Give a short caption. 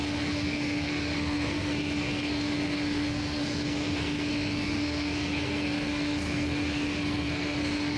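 1988 Aschersleben SZ guideway grinding machine running, its angled grinding head working along a guideway: a steady motor hum under an even grinding hiss.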